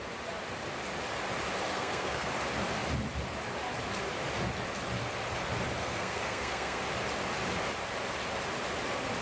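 Rain falling steadily, an even hiss of water.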